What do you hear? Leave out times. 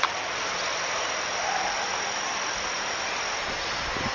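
Insects shrilling on one steady high note over a faint outdoor hiss. The note drops out briefly in the latter half.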